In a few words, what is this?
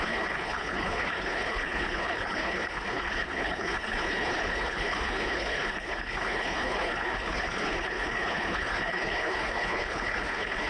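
motor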